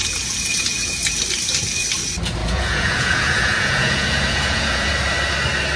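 Water running from an outdoor tap into a sink, cut off abruptly about two seconds in. After that comes a steady low hum with a hiss.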